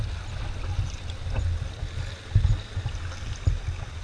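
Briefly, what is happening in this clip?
Kayak being paddled: water splashing and dripping off the paddle blades, with irregular low thumps throughout.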